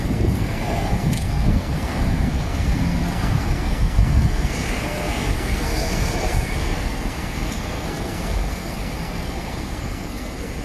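City street traffic: a vehicle passing close by with a low rumble, loudest about four seconds in, then easing to a steadier, quieter traffic hum.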